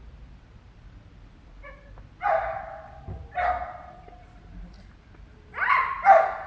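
A dog barking four times: two single barks about a second apart, then a quick double bark, the loudest, near the end.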